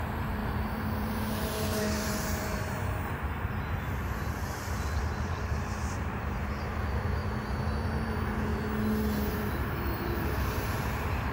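Small electric RC helicopter flying at a distance. A steady rotor and motor hum swells, with hissing swooshes, about one and a half seconds in and again near the end as it passes, over steady background noise.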